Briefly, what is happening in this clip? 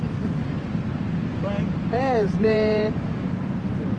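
A steady low rumble of background noise under voices.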